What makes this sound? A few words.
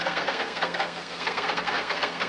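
typesetting machine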